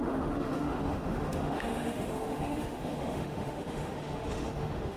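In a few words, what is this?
wind noise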